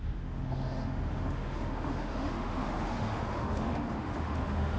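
A motor vehicle going by: a rushing road noise that swells over a few seconds and eases off near the end, over a steady low hum.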